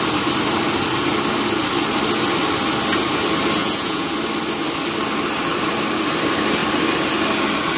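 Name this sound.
rice mill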